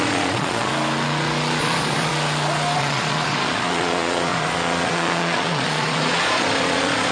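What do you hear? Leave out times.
A turbocharged diesel Hummer mega truck and a supercharged V8 monster truck running hard under load as they pull against each other in a tug of war, the diesel pouring black smoke. The engine pitch rises and falls repeatedly.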